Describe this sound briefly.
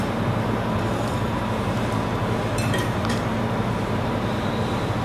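Steady low hum over a constant background noise.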